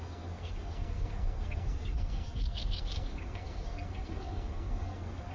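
Small birds chirping in short, scattered bursts, busiest midway. Under them run a steady low rumble and a faint steady hum.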